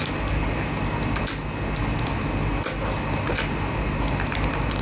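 Close-miked eating of a whole raw shrimp: the shell being bitten and chewed, with a few sharp crunches and clicks, the loudest about one and a half seconds in and others near three and three and a half seconds in.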